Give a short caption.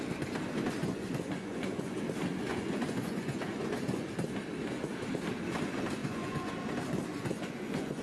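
EP07 electric locomotive passing with a train of PKP Intercity passenger coaches. The coaches roll by with a steady, loud rumble and a continual clatter of wheels over rail joints.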